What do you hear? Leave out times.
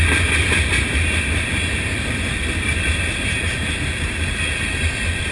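Freight train cars rolling past at trackside: continuous steel wheel-on-rail rolling noise, a low rumble with a steady higher ring, as covered hoppers, boxcars and empty center-beam flatcars go by.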